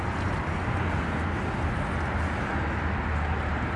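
Steady low hum under a constant hiss of background noise, with no distinct events.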